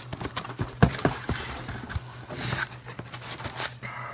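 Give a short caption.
A cardboard shoebox being handled and opened by hand: scattered light knocks, taps and rustles of cardboard and paper.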